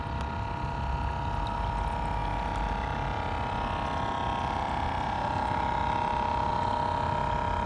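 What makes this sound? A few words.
model boat motor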